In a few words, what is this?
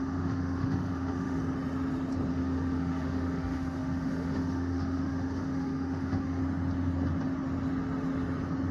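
engine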